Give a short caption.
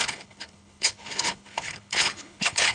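Small hard tools being handled on a workbench.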